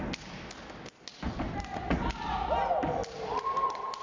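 Step team stepping: sharp foot stomps and hand claps struck in a quick pattern on a stage. In the second half a voice calls out a long, sustained note over the beats.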